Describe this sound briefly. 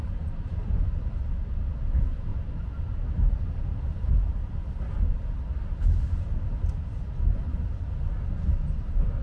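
Keihan Limited Express electric train running, heard from inside the passenger cabin.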